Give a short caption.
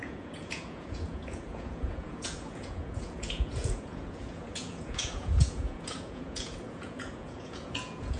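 People eating at a table: scattered light clicks and taps of spoons against bowls and a pan, with soft wet chewing and sipping sounds.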